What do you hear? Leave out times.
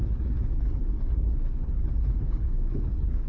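Mercury Mountaineer SUV driving, heard from inside the cabin: a steady low rumble of engine and tyres, with a few short knocks scattered through it.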